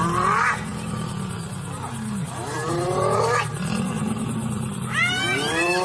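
Lions growling low and continuously while spotted hyenas' rising, whooping cries break in three times, the longest and loudest run near the end: the sound of a hyena clan confronting lions.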